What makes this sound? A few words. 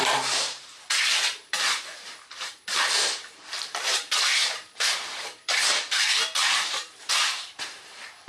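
trowel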